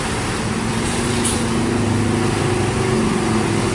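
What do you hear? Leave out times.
Slow, congested road traffic: a coach's diesel engine running close by while it crawls in a jam, with motorcycles and a truck, as a steady hum.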